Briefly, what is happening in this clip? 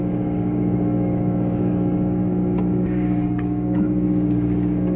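Liebherr 914 wheeled excavator's engine and hydraulics running steadily, heard from inside the cab.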